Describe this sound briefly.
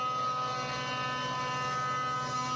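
A bus air horn held in one long, steady blast, over the bus engine running.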